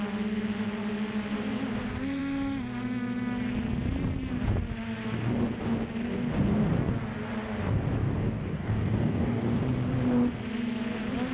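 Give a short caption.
Multirotor drone's motors and propellers humming steadily, with wind noise on the microphone.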